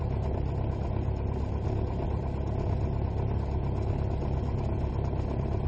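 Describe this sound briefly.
The piston engine and propeller of a single-engine light airplane run at low taxi power with a steady drone.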